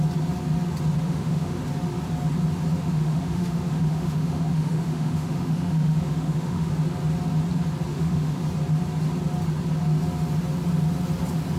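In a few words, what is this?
hum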